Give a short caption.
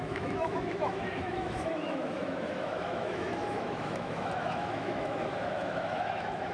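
Distant, unintelligible shouts and chatter from soccer players and sideline spectators, over steady outdoor background noise.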